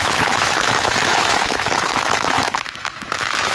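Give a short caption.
Heavy downpour with hail pelting down in a strong wind.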